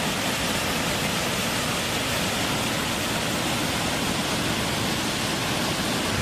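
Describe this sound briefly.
Mountain waterfall in full flow, pouring down a narrow rock gorge: a steady, loud rush of falling water that never lets up.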